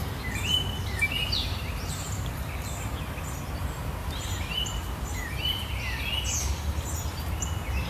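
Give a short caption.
Songbirds chirping and calling.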